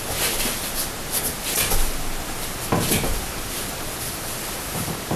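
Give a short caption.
Soft rustles and a few light knocks from a person shifting hands and feet on a yoga mat while moving into a wide side-lunge stretch.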